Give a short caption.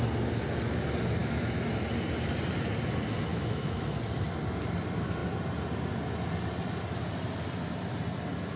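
A freight train hauled by two diesel locomotives, led by an ST44 with its two-stroke V12 diesel, approaching and passing.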